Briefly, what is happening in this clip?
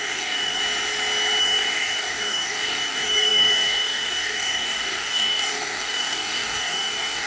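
AGARO CV1079 handheld 12-volt car vacuum cleaner running steadily with a high motor whine, vacuuming sand and dirt off a rubber car floor mat.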